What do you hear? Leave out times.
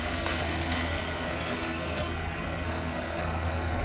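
Small turbine engine of a radio-controlled model jet running steadily while the jet taxis, a loud even hiss.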